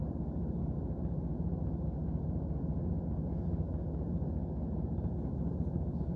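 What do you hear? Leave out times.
MBTA commuter rail coaches rolling past on the adjacent track, giving a steady low rumble from wheels and running gear with a faint drone underneath.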